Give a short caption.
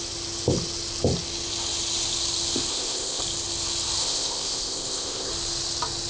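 Soaked soya chunks sizzling steadily as they fry in oil in a non-stick pan.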